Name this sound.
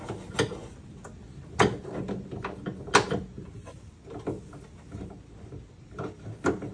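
bolt fastening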